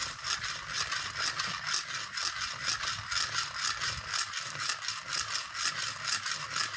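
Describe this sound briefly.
Cicadas buzzing in a dense chorus.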